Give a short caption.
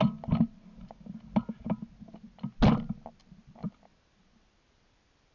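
Shotgun-mounted shot camera's microphone.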